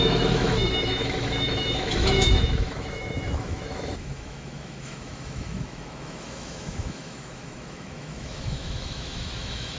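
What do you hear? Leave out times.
A cordless power tool run on the boat trailer's steel frame.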